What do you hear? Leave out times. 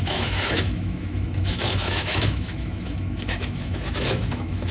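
Folding pocket knife slicing through corrugated cardboard in many short, irregular rasping strokes, with the cardboard rustling and cut pieces dropping into a plastic-lined bin. A steady low hum runs underneath.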